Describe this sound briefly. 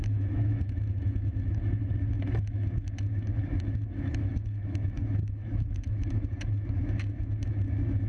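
Wind and road noise of a road bicycle at racing speed: a steady low rumble with frequent small clicks and rattles.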